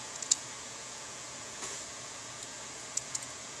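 Light clicks from a spiral dread bead with a metal core being handled and set down on a cloth-covered table: one sharp click about half a second in, then a few fainter ticks, over a steady low room hiss.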